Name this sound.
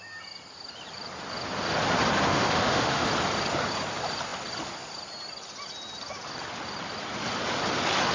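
waves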